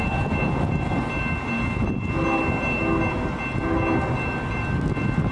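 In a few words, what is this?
train horn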